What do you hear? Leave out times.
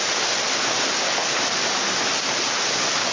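Heavy downpour of rain and hail falling on a yard, a loud, steady, unbroken hiss.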